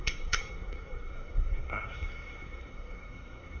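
Two sharp knocks about a quarter second apart as a glass piece is knocked off a steel blowpipe, then a brief tone about two seconds in, over a low steady hum.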